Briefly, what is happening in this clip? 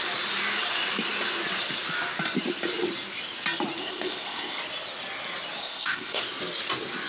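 A wooden spatula stirs chopped jackfruit and potato in a metal cooking pot. It scrapes through the pieces and knocks against the pot's rim and side several times, over a steady hiss.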